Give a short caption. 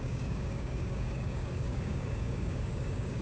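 Steady drone of a semi-truck's diesel engine and road noise heard inside the cab while driving, deep and even, with no change in pitch.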